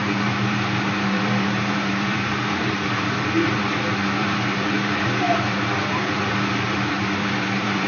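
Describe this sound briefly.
Front-loading washing machine running on its spin setting: a steady motor hum and whir as the drum turns the load of laundry. The machine is working normally again after the repair.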